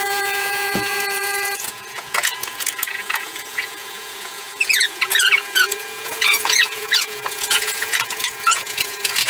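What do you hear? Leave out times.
Home pump espresso machine at work.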